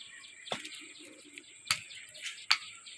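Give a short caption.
Sharp knocks of a flat broken tile piece striking on stony ground, about six of them.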